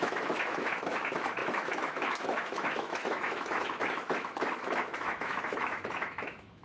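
Audience applauding: many people clapping at once, steady and then dying away near the end.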